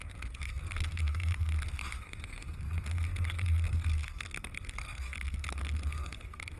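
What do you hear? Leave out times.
Snowboard sliding and carving over snow, a scraping hiss, with wind buffeting the helmet- or pole-mounted action camera's microphone as a low rumble that swells and fades.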